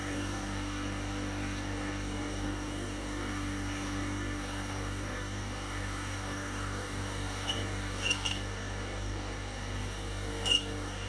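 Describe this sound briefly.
John Deere 1025R compact tractor's three-cylinder diesel engine running steadily.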